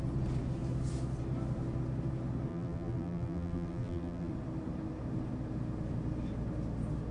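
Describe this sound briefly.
Mercedes-Benz O 530 G Citaro articulated bus under way, heard from on board: the diesel engine and Voith automatic gearbox give a steady, loud hum.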